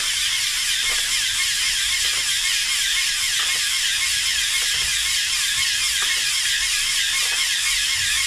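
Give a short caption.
Small LEGO Power Functions electric motors whirring steadily as they drive the fountain's pneumatic pump and jet mechanism.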